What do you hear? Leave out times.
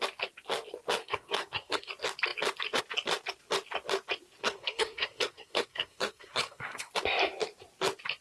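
Close-miked crunching and chewing of cucumber kimchi.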